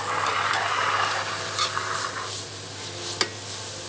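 Food sizzling on a hot surface for a couple of seconds, then fading, with a sharp click about three seconds in.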